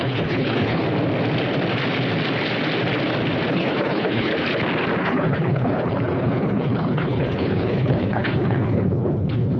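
Heavy rain falling, a steady, even hiss, with a few short taps near the end.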